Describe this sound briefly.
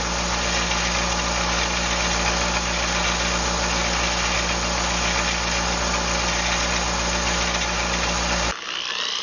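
A 6-inch bench grinder is switched on and runs with a steady motor hum while its wire wheel scours rust off a steel hatchet head, the sound shifting as the head is pressed and moved against the wheel.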